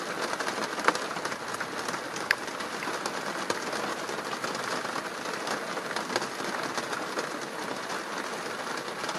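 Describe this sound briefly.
Heavy rain pouring down.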